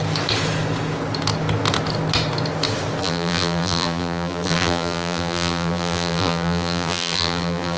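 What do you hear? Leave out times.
Thread being wound around small nails on a string-art board: faint, irregular ticks and scratches as the thread catches and snaps against the nail heads, over a low steady hum.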